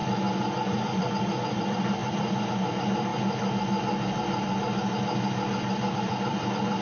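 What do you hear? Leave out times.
Metal-cutting lathe running under power feed with a steady motor and gear whine while the tool takes a roughing cut on a white plastic cylinder, throwing off curled chips.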